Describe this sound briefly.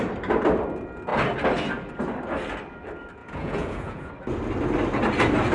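Couplers on a slow-moving freight train banging as slack runs in and out between the cars: an irregular string of sharp bangs and booms, some in quick clusters, over the rumble and clatter of steel wheels on rail.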